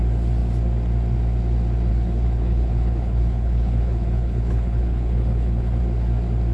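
Steady low hum with faint hiss: background room tone.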